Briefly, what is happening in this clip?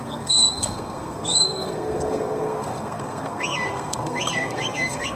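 A shepherd's whistle giving herding commands to a border collie.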